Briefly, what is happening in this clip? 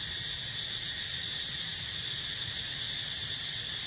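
Steady high-pitched insect drone over a low steady hum.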